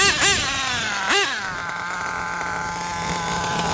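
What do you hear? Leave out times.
Nitro RC monster truck's .28 glow engine revving hard.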